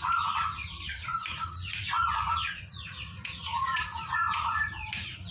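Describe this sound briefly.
Zebra doves cooing.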